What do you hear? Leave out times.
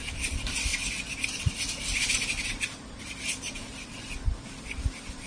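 Blue foam duster rubbing over the clear-taped cardboard practice card, wiping off marker.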